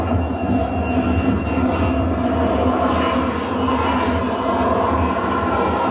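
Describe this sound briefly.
Harrier jump jet's Pegasus turbofan running steadily as the jet hovers, a continuous loud jet noise.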